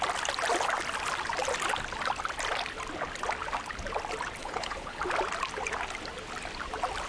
Barragem, Miranda do Douro, Portugal - Barragem em Miranda do Douro
Barragem de Miranda do Douro. Mapa Sonoro do rio Douro. Miranda do Douro, Power Plant. Douro River Sound Map
16 May